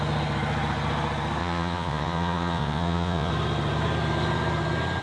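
Off-road trial truck's diesel engine running at steady revs, a low even rumble that cuts off abruptly near the end.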